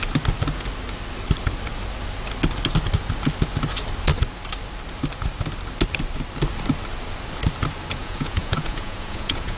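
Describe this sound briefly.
Typing on a computer keyboard.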